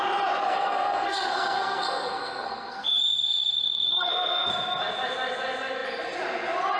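A referee's whistle blows one long, steady blast a little over two and a half seconds in, over players' shouts that echo around a large sports hall.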